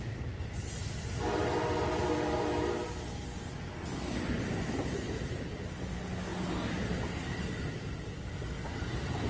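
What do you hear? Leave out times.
Amtrak Pacific Surfliner bilevel passenger cars rolling past close by.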